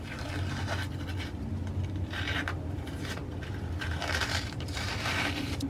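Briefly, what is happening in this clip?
Masking tape being peeled off a painted canvas: several rasping pulls as the tape comes away from the surface, with a few small clicks between them.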